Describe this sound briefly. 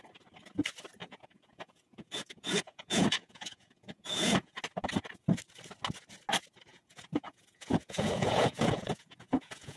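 Irregular knocks, clicks and scraping from hands working on a flat-pack wardrobe, its panels and fittings being handled during assembly. A few sharper knocks stand out.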